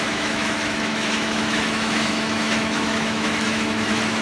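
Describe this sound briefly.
Fully automatic horizontal hydraulic baling press running: a steady mechanical din with a low hum.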